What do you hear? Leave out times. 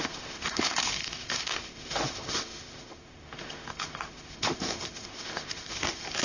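Clear plastic shrink-wrap and foil wrappers being torn off trading card boxes and crumpled by hand: irregular crinkling with short rips and crackles throughout.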